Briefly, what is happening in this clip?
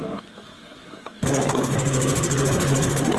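Helicopter cabin noise.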